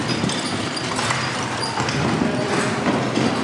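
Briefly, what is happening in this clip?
Hoofbeats of a four-horse carriage team passing close by on the sand footing of an arena, a dense run of overlapping knocks.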